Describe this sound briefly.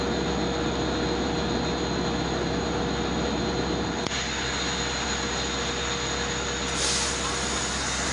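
Long Island Rail Road DE30AC diesel-electric locomotive idling at the platform: a steady engine rumble with constant whining tones.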